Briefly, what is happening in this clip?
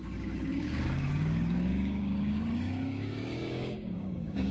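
Pickup truck engine revving hard as the truck spins its tyres in loose dirt.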